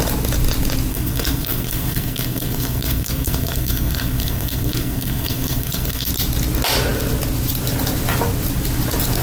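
Fingertips tapping and scratching on a yellow stitched ball held close to the microphone, in quick irregular taps with a louder knock just after the start and another about six and a half seconds in, over a steady low hum.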